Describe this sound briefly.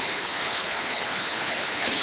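Steady rushing hiss of a waterfall pouring into a pool.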